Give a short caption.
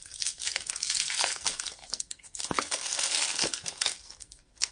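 Cellophane shrink-wrap on a perfume box crinkling and tearing as it is peeled off by hand. A few faint clicks come first.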